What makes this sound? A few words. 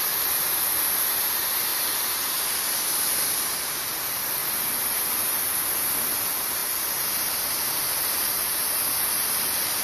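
compressed air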